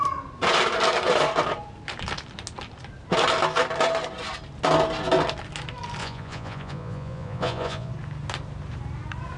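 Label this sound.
snail shells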